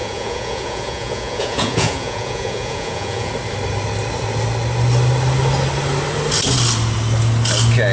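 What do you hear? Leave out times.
Gas pump dispensing gasoline through the nozzle into a car's fuel tank.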